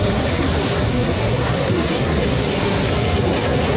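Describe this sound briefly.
A long escalator running, heard while riding it: a steady low rumble from its moving steps and drive.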